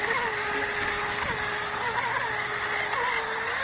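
Brushless electric motor of an RC jet boat (about 3600 kV, on an 11.1 V lipo) giving a steady high whine, its pitch bumping up and back briefly about five times.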